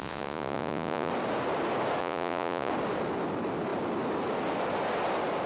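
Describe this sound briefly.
Loud wind roar buffeting a camera microphone, the rush of air typical of a skydiving freefall.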